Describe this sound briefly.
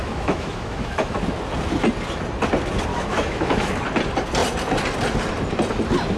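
Shay #5, a 1905 geared steam locomotive, pulling passenger cars across a steel girder bridge.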